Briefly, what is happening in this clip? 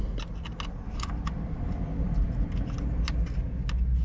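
Scattered sharp plastic clicks and rattles as the removed HVAC control panel of a 4th-gen Toyota 4Runner and its twist-in bulb sockets are handled, about seven in all.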